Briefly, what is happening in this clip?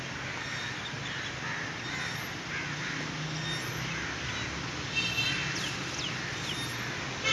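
Steady low rumble, like distant traffic.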